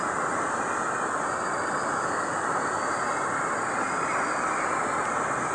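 River water rushing steadily over rocks, an even, unbroken rush.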